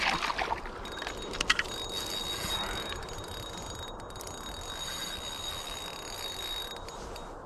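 Northern pike thrashing and splashing in a slushy ice-fishing hole as it is pulled out. It is followed by a few sharp clicks and then a steady high-pitched whine lasting about six seconds that cuts off suddenly.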